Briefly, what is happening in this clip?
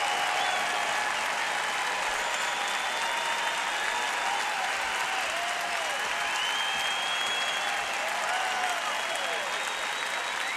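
Auditorium audience applauding, with cheering voices rising above the clapping.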